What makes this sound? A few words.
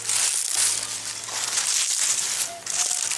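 grass rustling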